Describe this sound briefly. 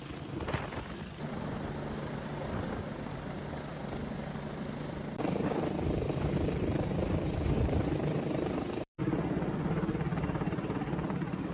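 UH-60 Black Hawk military helicopters flying low overhead: loud, steady rotor and turbine noise, with the rotor downwash buffeting the phone microphone. The sound shifts abruptly several times where separate recordings are joined.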